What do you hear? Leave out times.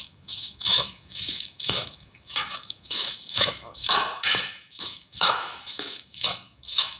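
Spoon stirring a moistened mix of sliced okra and chickpea flour in a bowl.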